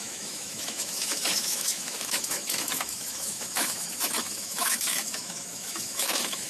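Split bamboo strips being woven by hand into a wall panel: irregular clicks, scrapes and rustles as the slats knock and slide against each other.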